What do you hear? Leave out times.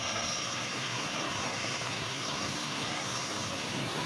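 Boeing 737 jet airliner taxiing close by, its two turbofan engines running steadily.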